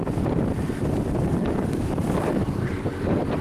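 Wind buffeting the microphone on a motorboat running at speed, over a steady engine sound and water rushing past the hull.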